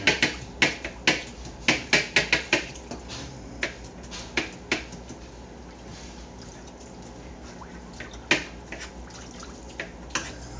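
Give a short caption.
Hands working meat in a bowl of water in a stainless-steel sink.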